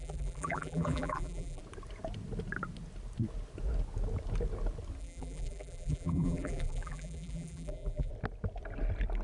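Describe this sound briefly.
Underwater sound picked up by a camera on the speargun.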